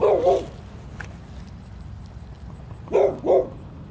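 A dog barking: two quick double barks, one just after the start and another about three seconds later.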